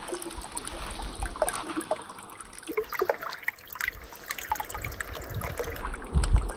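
Small mountain stream trickling over granite rocks: faint, with scattered little plinks and gurgles. A low rumble comes in near the end.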